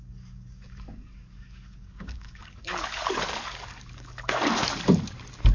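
A hooked bass splashing and thrashing at the water's surface beside a boat, in two loud bursts about two and a half and four seconds in, followed by a sharp thud as the fish is swung up against the boat. A steady low hum runs underneath.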